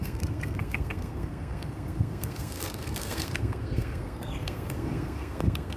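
Outdoor background rumble with scattered light clicks and taps, a brief hiss about halfway through and one sharp thump near the end; the cat does not meow.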